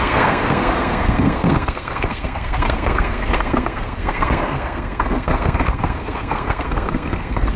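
Mountain bike riding down a rough natural trail: tyres rolling over dirt and rock, with frequent knocks and rattles from the bike, and wind rushing over the action camera's microphone.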